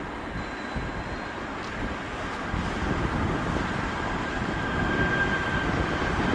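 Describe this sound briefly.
Jet engines of an Airbus A340-600 airliner running with a steady rumble.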